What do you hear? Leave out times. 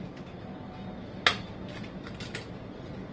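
Sharp clicks and taps of a plastic wire egg slicer being handled as a hard-boiled egg is set in it and sliced.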